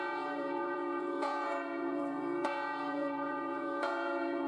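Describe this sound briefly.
Full peal of five swinging church bells cast by Rüetschi of Aarau, tuned D, F, G, B-flat and C, ringing together to call to Sunday service.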